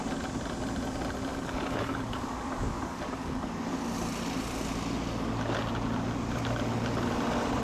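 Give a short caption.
A motor vehicle passing over a steady low engine hum.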